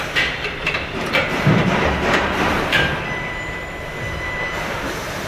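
Factory-floor noise: a steady hum and hiss with a faint whistling tone, broken by a few sharp knocks and clatters in the first half.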